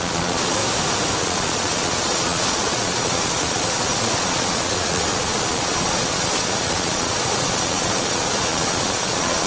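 Steady, even rushing noise with a faint thin high-pitched whine running through it, cutting off abruptly near the end.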